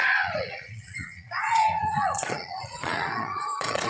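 People's voices shouting and calling out, with a few sharp cracks near the end.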